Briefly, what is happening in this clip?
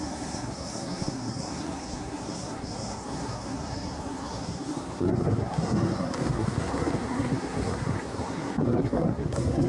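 Wind buffeting the microphone outdoors, with people's voices in the background.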